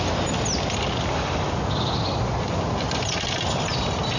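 Outdoor background: a steady low rumble with a few short, high bird chirps in the first second and some faint clicks a little after three seconds in.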